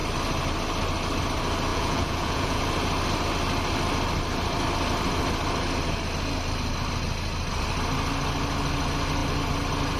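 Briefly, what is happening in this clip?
JCB 3DX backhoe loader's diesel engine running steadily.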